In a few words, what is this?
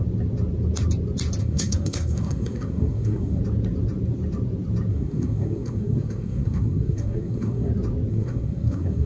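scissors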